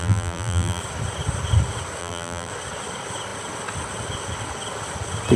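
Crickets chirping in a steady pulsing rhythm, with soft rustling and handling noises during the first two seconds as electrical wires are twisted together by hand.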